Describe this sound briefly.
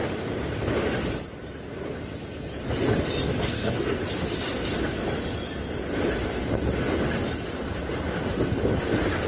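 Freight train cars rolling past at close range: a steady rumble and clatter of wheels on rail.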